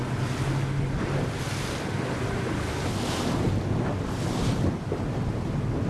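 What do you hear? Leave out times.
Wind buffeting the microphone and sea water rushing and splashing along the hull of a small motorboat under way.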